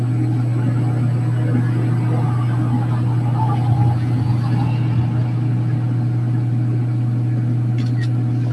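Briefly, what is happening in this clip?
Steady low machine hum, unchanged throughout.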